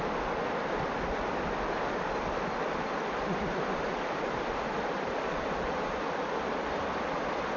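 Steady rush of river water spilling over a low weir and shallow rapid.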